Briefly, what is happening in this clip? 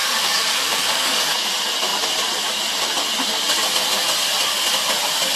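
Large band sawmill running, its blade cutting timber lengthwise into planks: a steady hiss with no pauses.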